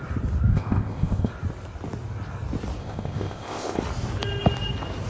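Footsteps climbing stone steps, with crows cawing in the background.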